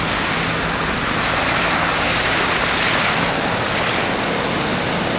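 Steady rushing wind noise that cuts in abruptly and swells for a while in the middle.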